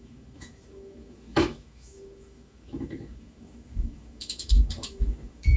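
Scattered handling noises: a sharp click about one and a half seconds in, then several low thumps and knocks in the last two seconds.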